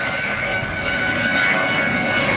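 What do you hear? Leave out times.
Boeing 737-800's CFM56 turbofan engines at takeoff power.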